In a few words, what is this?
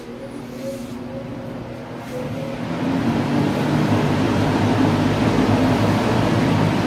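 box fan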